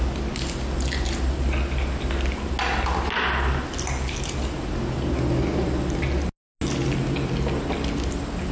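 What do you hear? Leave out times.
Close-up wet eating sounds of a person chewing roast chicken with their fingers: smacking lips and sucking on the fingers.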